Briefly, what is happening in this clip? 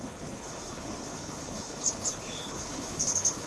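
Steady high-pitched insect chorus, with short, sharp high chirps breaking in.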